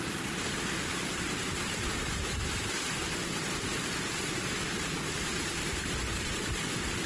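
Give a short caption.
Steady rushing of a waterfall and stream.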